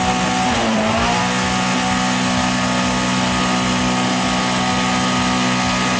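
Car engine with a loud modified exhaust held at high revs for a decibel test, steady in pitch, dipping briefly about a second in and again near the end before climbing back up.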